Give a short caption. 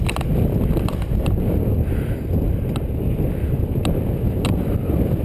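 Wind buffeting a helmet-mounted GoPro's microphone as a mountain bike rolls down a dirt trail: a steady, loud rumble, with scattered sharp clicks and knocks from the bike jolting over bumps.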